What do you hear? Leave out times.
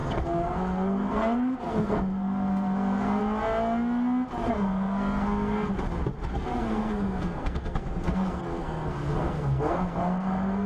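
Peugeot 205 GTI-6 rally car engine heard from inside the cabin.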